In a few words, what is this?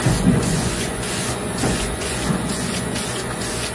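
spray can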